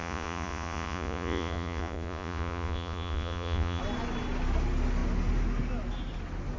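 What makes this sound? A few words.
elephant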